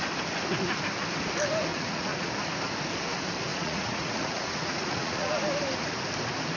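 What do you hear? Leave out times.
A small river cascade rushing steadily through a narrow rock chute into a pool below.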